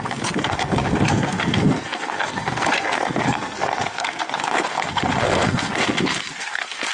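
Footsteps and the knobbly rubber tyres of a hand-pushed mountain cart crunching over a gravel path, an uneven run of crunches and clicks that thins out near the end.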